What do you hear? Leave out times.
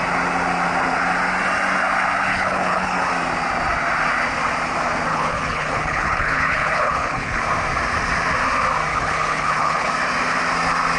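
Skoda 1.3-litre engine held at high, steady revs during a burnout, the front tyres spinning on the spot and squealing with a rough hiss.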